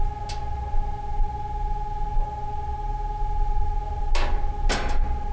Test of sirens and karma, Smíchov
Favourite sound of test of siren, crackling of gas stove called karma and fidley in still very cold noon in February.
Prague, Czech Republic, February 2011